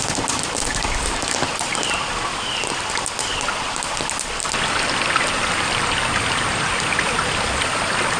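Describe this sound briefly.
Wood campfire crackling with irregular sharp pops, over handling sounds of seasoning and pressing raw meat on a wooden board.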